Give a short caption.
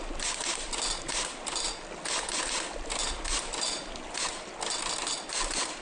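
Soundtrack of a dance film.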